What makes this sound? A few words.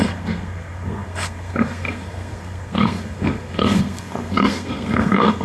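pig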